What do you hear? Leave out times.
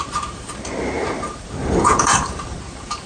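Light clicking and ticking of thin sheet-metal kit parts being handled and fitted together by hand.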